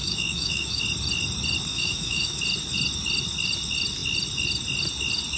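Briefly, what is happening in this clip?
A chorus of crickets trilling steadily in fast, even pulses at several high pitches, over the faint low crackle of a wood campfire.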